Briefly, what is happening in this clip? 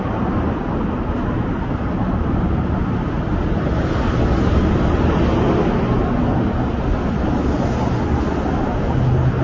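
Steady city street traffic.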